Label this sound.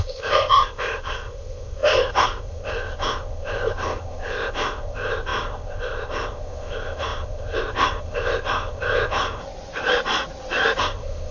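human breathing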